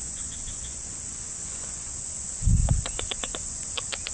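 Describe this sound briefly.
Steady high-pitched chirring of insects.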